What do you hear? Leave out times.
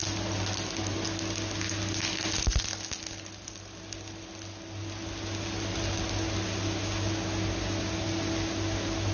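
Egg-coated flatbread shallow-frying in oil on a flat tawa, sizzling and crackling with scattered pops and spatula clicks.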